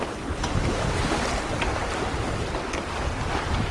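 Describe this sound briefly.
Wind buffeting the microphone and water rushing along the hull of a sailboat running downwind under spinnaker.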